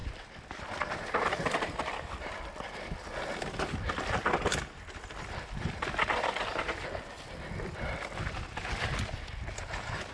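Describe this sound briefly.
Mountain bike descending rough dirt singletrack: tyres rolling and the bike rattling, with many scattered clicks and knocks over the bumps, under a constant low rumble of wind on the microphone.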